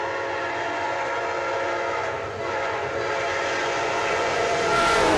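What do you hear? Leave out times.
An Amtrak passenger train's multi-chime horn sounds one long, steady chord as the train approaches the grade crossing.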